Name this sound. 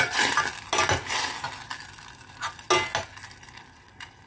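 spoon and saucepan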